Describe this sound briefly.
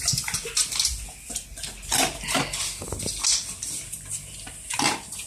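Old English sheepdog eating from a metal bowl while lying down: irregular crunching and chewing with clinks of the bowl.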